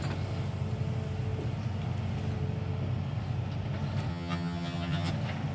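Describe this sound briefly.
Diesel engine of a Hitachi amphibious excavator running steadily as a low, even hum while it digs.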